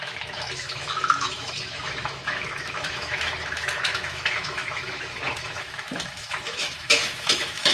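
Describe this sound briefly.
Eggs frying in hot oil in a wok, a steady sizzle.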